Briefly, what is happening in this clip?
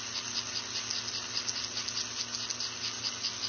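Small electric motor and gearing of an American Flyer 287 steam locomotive running while held off the track.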